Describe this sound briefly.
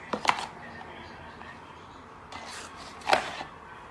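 Items being handled and put into a fabric bag.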